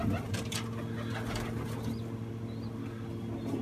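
Domestic pigeons cooing softly in a loft, over a steady low hum and a few light clicks.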